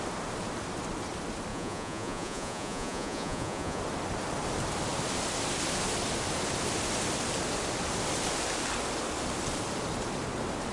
Après-midi. Vent moyen sur des plants de bambou.
Evening. Medium wind on bambou plants.
April 2019.
/Zoom h5 internal xy mic
Bretagne, France métropolitaine, France, 22 April